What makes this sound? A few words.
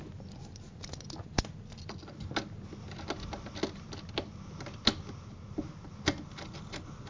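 cable connector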